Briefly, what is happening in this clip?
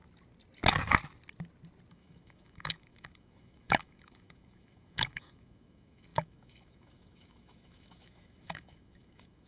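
Shallow seawater lapping and sloshing around a waterproof action-camera housing sitting at the waterline, with brief sharp splashes and knocks of water against it at irregular intervals.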